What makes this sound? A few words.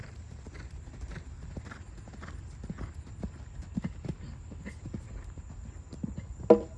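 horse hooves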